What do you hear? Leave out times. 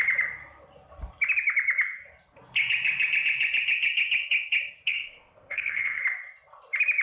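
Yellow-vented bulbul (trucukan) female calling to a male, loud.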